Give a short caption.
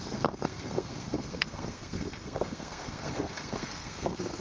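Wind buffeting the microphone and the sea rushing and splashing along the hull of a sailboat driving to windward through choppy water.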